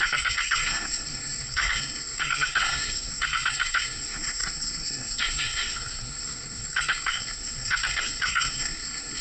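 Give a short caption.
Insects calling in undergrowth.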